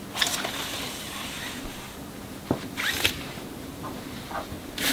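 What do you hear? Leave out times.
Vinyl LP records being handled: cardboard and paper record sleeves sliding and rustling against each other as they are pulled from a packed shelf, with scattered light clicks and knocks.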